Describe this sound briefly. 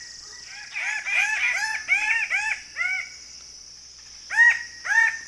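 Male red birds of paradise giving display calls in the canopy.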